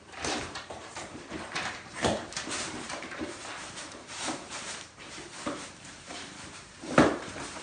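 Kittens playing with cardboard boxes on a wooden floor: scattered light knocks and scuffs of cardboard and paws, with a sharper knock about six and a half seconds in.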